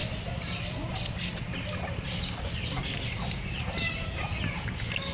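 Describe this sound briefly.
Scattered short bird calls, chirps and clucks, over a steady low background noise.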